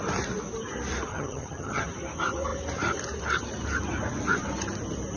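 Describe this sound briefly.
Several dogs play-fighting.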